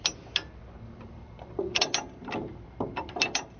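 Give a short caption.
Durabilt steel ratcheting chain binder being loosened with its removable handle: the pawl clicking over the gear as the handle is swung and the barrel turns.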